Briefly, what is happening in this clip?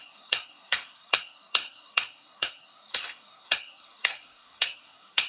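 Hand hammer striking a red-hot steel blade on an anvil, forging it flat.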